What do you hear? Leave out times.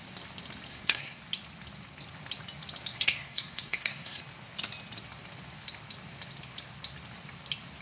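Egg-battered potato patties deep-frying in oil in a wok: a steady sizzle.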